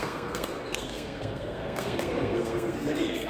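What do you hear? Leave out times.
Badminton doubles rally on a wooden gym court.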